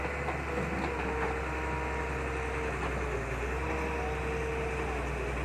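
Barge-mounted excavator's diesel engine running steadily under working load while the long-reach bucket digs mud from the riverbed, with a faint whine that wavers slightly in pitch.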